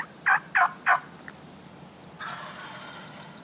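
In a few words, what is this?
turkey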